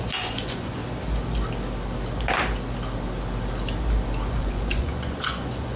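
A person eating saucy seafood boil close to the microphone: wet, squishing mouth sounds with a few sharp clicks and smacks, the loudest about two and a half seconds in.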